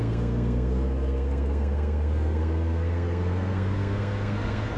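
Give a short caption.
Porsche 944's four-cylinder engine driven hard around a dirt rallycross course: its pitch climbs under acceleration and drops back again and again with each shift or lift, over the hiss of tyres on loose dirt.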